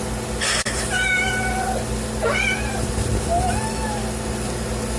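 Long-haired grey kitten meowing faintly: one longer meow, two shorter ones and another just starting at the end. A short burst of hiss-like noise comes just before the first meow.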